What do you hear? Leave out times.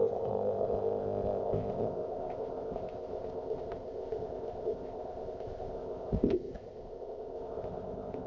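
Steady, muffled underwater noise picked up by a camera held just below the surface.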